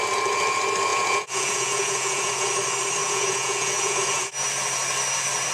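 Electric mixer running at speed, whipping warmed egg whites and sugar into meringue for Swiss meringue buttercream. A steady whir that drops out briefly twice and stops abruptly near the end.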